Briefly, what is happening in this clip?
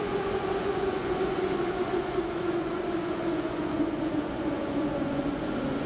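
An 81-717-series metro train approaches and brakes into the station over a steady rumble, its motor whine falling slowly and evenly in pitch as it slows.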